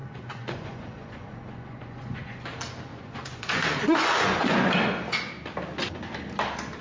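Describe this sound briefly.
Irregular thumps, knocks and clattering of loose objects.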